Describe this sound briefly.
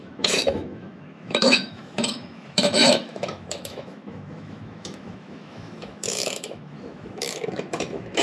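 Spanner winding a nut along a threaded-bar bearing press, drawing a new wheel bearing into a motorcycle front hub: irregular metal rasping and clicking strokes.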